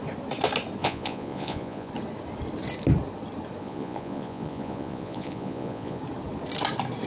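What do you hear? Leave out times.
Scattered small clicks and knocks of objects being handled.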